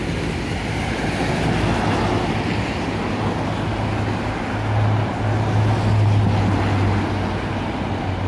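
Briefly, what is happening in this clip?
Road traffic on a rain-soaked street.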